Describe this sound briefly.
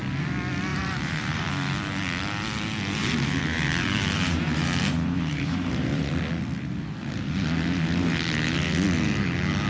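Several motocross bikes riding a track, their engines revving up and dropping back over and over with overlapping, constantly changing notes.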